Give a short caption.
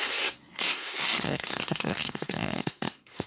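High-voltage arc from a flyback transformer crackling and buzzing, over a steady high-pitched whine.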